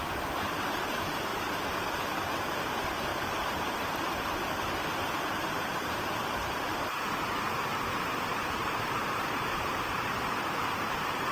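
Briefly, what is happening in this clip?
Steady rush of falling water from large ornamental garden fountains.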